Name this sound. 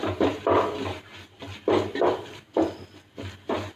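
stirring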